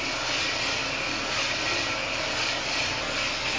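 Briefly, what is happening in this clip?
Drum coffee roaster running.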